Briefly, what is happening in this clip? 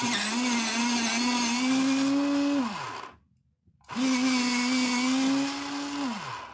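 X-ACTO Mighty Mite electric pencil sharpener motor running as a pencil is held in and sharpened, its hum dipping and wavering in pitch while the blade cuts.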